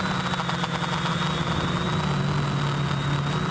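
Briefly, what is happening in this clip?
SK450 dead-cat quadcopter's brushless motors and propellers buzzing, picked up by the camera on board.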